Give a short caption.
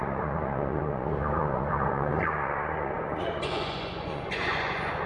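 Loud, echoing work noise in a concrete rail tunnel.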